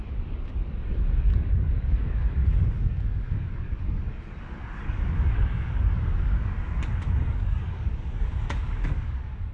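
Airbus A330-200's jet engines at takeoff thrust as it climbs away, heard as a low, uneven rumble with a steady rushing noise higher up. There are a few faint clicks near the end.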